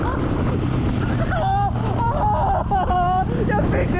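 Dirt bike engine running at road speed under heavy wind noise on the helmet-camera microphone. From about one and a half seconds in, voices talking or laughing over the engine.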